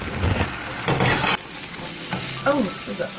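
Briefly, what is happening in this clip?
Egg mixture sizzling in an oiled nonstick frying pan while a rolled omelette is rolled up with a spatula, the utensil clicking and scraping against the pan.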